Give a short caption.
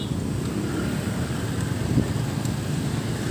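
Steady road traffic: motorcycles and cars running past as they cross the reopened railway crossing.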